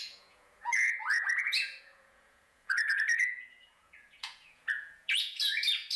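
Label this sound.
songbird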